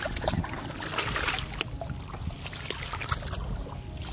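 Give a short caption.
Shallow floodwater splashing and trickling among grass, with many short sharp clicks and knocks throughout. A faint steady hum comes and goes.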